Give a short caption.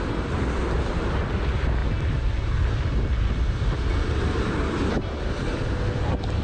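Surf breaking and washing over a boulder shoreline, with heavy wind buffeting the microphone in a steady low rumble.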